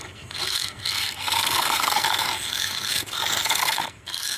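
Toy rock-crawler RC car's small electric motors and gearboxes running in several bursts, with a rasping scrape as its tyres grind against concrete, and short breaks between bursts.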